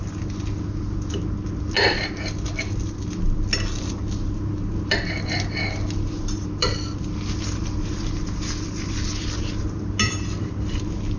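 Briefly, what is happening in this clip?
Knife and fork clinking and scraping on a ceramic plate as a mushroom omelette is cut, in scattered separate clicks.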